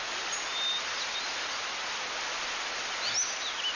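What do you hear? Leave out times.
Loud outdoor ambience: a steady rushing noise.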